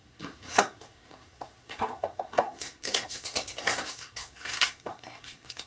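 Cardboard box and card packaging being handled: a scatter of light taps and rustles.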